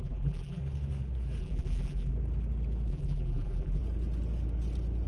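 Steady low rumble of a bus at highway speed, heard from inside the cabin: engine drone and road noise, with a faint engine hum near the start.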